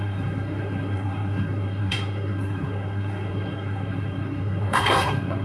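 Steel lid set down onto a steel curry pan with a short metallic clatter near the end, after a single light tap of the steel spatula against the pan about one and a half seconds in. A steady low hum runs underneath.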